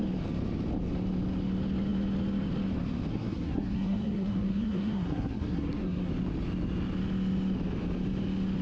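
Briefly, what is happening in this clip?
KTM 790 Adventure R's parallel-twin engine pulling steadily on a dirt trail.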